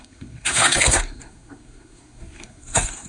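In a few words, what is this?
kitten claws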